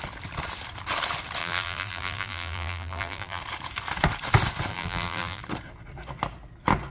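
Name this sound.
paper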